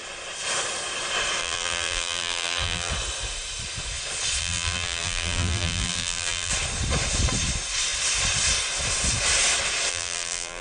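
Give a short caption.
Oxy-fuel cutting torch hissing steadily as it cuts through the steel plate of an excavator ripper's mount. The hiss cuts off sharply and comes back a couple of times, and low gusty rumbling runs underneath.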